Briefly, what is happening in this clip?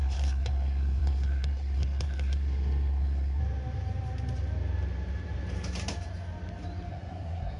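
Domestic pigeons in a coop flapping their wings and cooing.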